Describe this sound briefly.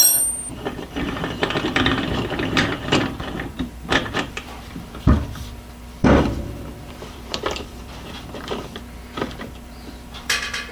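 Metal clinks and knocks of hand tools and nuts against a three-jaw lathe chuck as its mounting nuts are fitted.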